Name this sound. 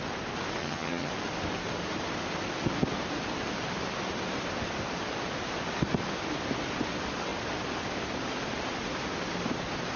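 fireworks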